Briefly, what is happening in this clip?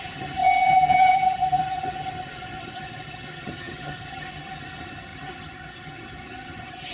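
Steam locomotive (1903 Borsig tank engine).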